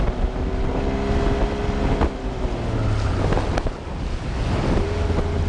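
Small outboard motor running steadily as the boat trolls, under heavy wind buffeting on the microphone, with a couple of sharp knocks in the middle.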